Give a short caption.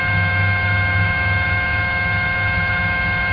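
Steady hum with several steady high tones over a low throb: the background of a police helicopter's onboard audio feed between radio calls.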